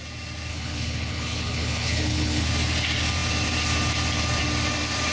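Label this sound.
engine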